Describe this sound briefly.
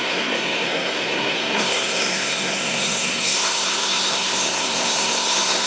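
Bosch 4100-10 10-inch table saw running and ripping a sheet of quarter-inch MDF-core plywood.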